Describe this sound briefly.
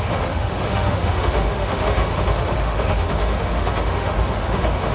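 Meitetsu 1700 series electric train crossing a steel girder railway bridge.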